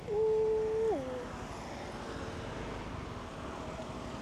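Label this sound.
scooter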